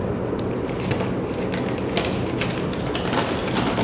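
Packaging being handled: faint light crackles and small tapping clicks, thickening into a quick cluster in the second half, over a steady low room hum.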